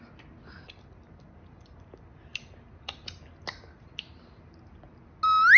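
A toddler eating hard-boiled egg with his fingers: a few faint, scattered mouth clicks and smacks of chewing. Near the end comes a short, loud whistle-like tone that holds and then slides up in pitch.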